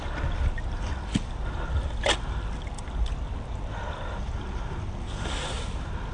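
Wind rumbling on the microphone, with a few sharp knocks and a faint trickle of water as a find is handled at the water's edge.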